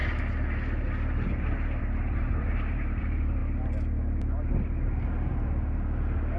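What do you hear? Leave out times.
Steady low rumble of vehicle noise with a constant hum, and faint voices in the background.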